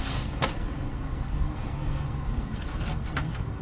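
Handling noises as a person shifts about under a truck: a brief rustle at the start, a sharp click just after, and another click near the end, over a low steady rumble.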